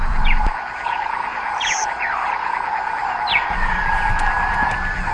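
Shiny burrowing scorpion hissing in defence, a warning to an intruding mouse: several short strokes, spaced irregularly, over a faint steady hum.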